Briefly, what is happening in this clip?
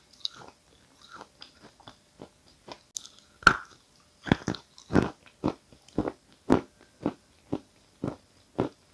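Close-miked eating of a chunk of Giant (Исполин) chalk: a few sharp crunches as bites snap off the hard piece.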